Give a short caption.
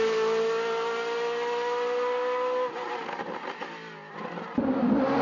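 Racing cars' engines at full throttle, revving up and dropping back in pitch through repeated gear changes as several cars pass one after another.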